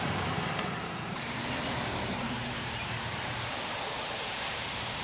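Steady rushing noise with a steady low hum beneath it, like a vehicle running nearby, its upper hiss thinning about a second in. It stops abruptly near the end, where a man's voice begins.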